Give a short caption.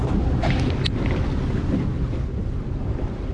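Wind buffeting the microphone on the open deck of a small fishing boat at sea, over a steady low rumble of boat and water.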